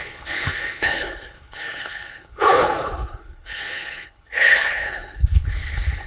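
A hiker breathing hard, with deep, noisy breaths every second or two: he is winded from a steep climb.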